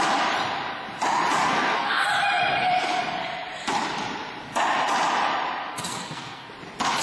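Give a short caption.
Racquetball rally: racquets striking the ball and the ball hitting the walls and hardwood floor, a quick irregular series of sharp thuds echoing in the enclosed court.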